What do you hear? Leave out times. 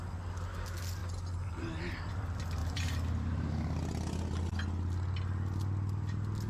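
Steel tow chain clinking and rattling in many short clicks as it is handled, wrapped and hooked onto the wrecker's underlift crossbar, over the steady hum of the tow truck's diesel engine running.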